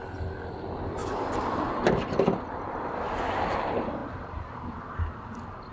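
Tesla Model Y front trunk being unlatched and its lid raised: a couple of sharp clicks about one and a half seconds in and a lighter one near the end, over a soft rush of noise that swells and fades.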